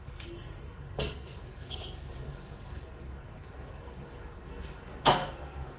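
Two short, sharp knocks of objects being handled, one about a second in and a louder one near the end, over a steady low hum.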